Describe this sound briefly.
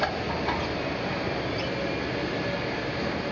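Liebherr 974 demolition excavator's diesel engine running under load while its jaw attachment tears and crumples the steel sheet of an oil tank wall.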